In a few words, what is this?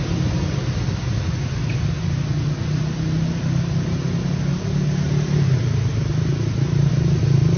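vehicle engine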